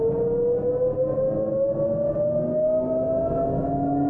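Toshiba GTO-VVVF inverter and traction motors of a 681-series motor car whining under power as the train accelerates. The pitch jumps suddenly to a new note right at the start, as the inverter changes its pulse pattern. The whine then rises steadily with speed, over the running noise of the car.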